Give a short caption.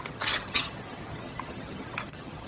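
Small screwdriver driving screws into a plastic Elcaset cassette shell: irregular light clicks and ticks of tool and screws against the plastic.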